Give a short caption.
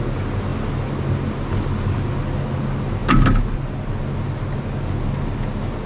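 A few sharp knocks and clunks as a cab air filter and its cover are handled and fitted in a tractor cab.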